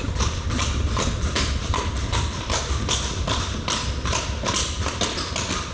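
A horse's hooves clip-clopping on pavement at a steady pace, about two to three strikes a second, over a low steady rumble.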